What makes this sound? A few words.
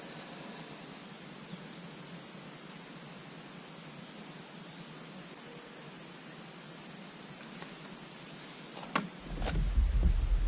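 insects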